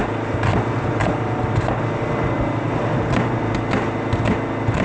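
Kitchen knife slicing a red onion, the blade knocking on the surface beneath in sharp chops about every half second, eight strokes with a short pause partway through.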